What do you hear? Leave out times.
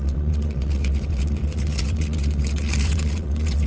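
Steady low rumble of an idling vehicle engine, heard from inside the cabin.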